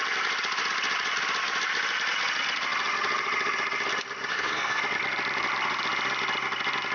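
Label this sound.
snowmobile engine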